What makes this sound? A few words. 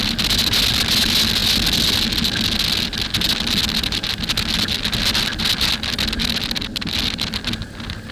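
motorcycle wind noise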